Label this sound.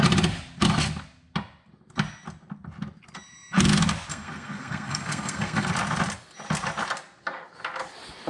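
power wrench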